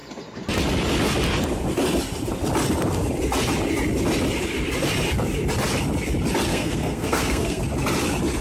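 Running noise of a moving passenger train, which cuts about half a second in to a much louder, steady rumble and rush of a train in motion, with heavy wind buffeting on the microphone.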